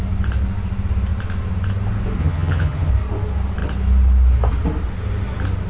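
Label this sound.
computer clicks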